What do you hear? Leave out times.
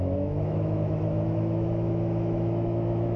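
Can-Am Maverick X3 Turbo RR's turbocharged three-cylinder engine, heard from inside the cab while driving, revving up and down with the throttle several times, holding steady between.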